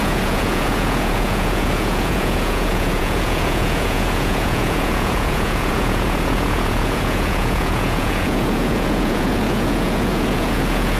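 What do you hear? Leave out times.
Helicopter in flight heard from aboard: a steady, even rushing noise of engine, rotor and wind with a constant low hum underneath.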